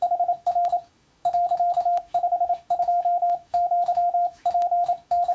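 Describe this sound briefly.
Japanese wabun Morse code sent by hand on a straight key, heard as a keyed sidetone of about 700 Hz in a fast, irregular run of short and long beeps with a click at each stroke. The sending is a Japanese-language telegram.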